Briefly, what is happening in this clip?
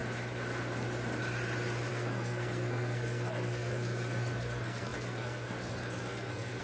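Steady bubbling and trickling of water in a crocodile enclosure tank, over a constant low hum.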